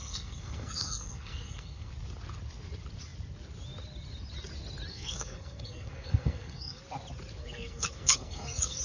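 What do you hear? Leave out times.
A troop of gray langurs squeaking and squealing in short high calls at intervals as they crowd in to be fed.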